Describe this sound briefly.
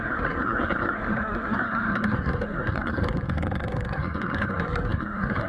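Sport motorcycle engine running at low revs as the bike rolls slowly along, heard from a camera mounted on the bike, with a steady hiss throughout.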